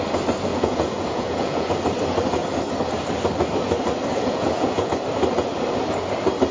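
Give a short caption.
A long freight train of container flatcars rolling past close by, its wheels beating a continuous clickety-clack over the rail joints.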